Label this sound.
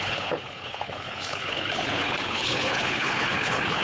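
truck engine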